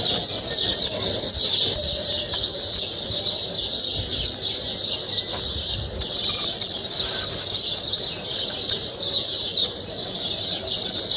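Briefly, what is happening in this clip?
A steady, dense chorus of birds chirping, laid over the drawing as a calm ambience track. It runs through with a few faint clicks and taps from the compass and marker on paper.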